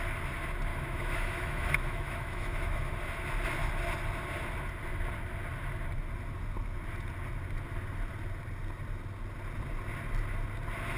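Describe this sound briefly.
Off-road motorcycle engine running under way on a rough, rocky dirt trail, heard from a helmet-mounted camera with wind rushing over the microphone.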